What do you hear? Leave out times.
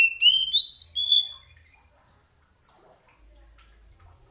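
Male Oriental magpie-robin (kacer) singing three short phrases of clear whistled notes, each phrase a run of quick slurred notes stepping up in pitch; the last phrase ends on a falling note.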